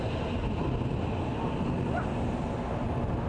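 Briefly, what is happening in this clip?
JR Central N700-series Shinkansen pulling in to stop at a platform, its cars passing close by with a steady rumble of wheels on rail.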